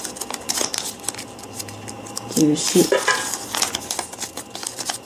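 Paper slips rustling and crackling as they are handled and folded by hand, a run of short crisp paper sounds.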